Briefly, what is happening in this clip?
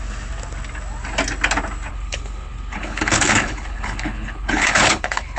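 LG GC480W VHS video cassette recorder stopping and ejecting a tape.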